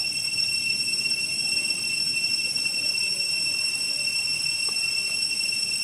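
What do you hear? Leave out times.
Cicadas droning: one steady, high-pitched whine that holds unchanged throughout.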